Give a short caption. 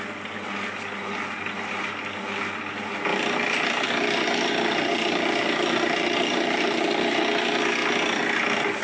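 Enerpat CWS40G cable stripping machine's 750 W single-phase motor and gear reducer running with a steady hum.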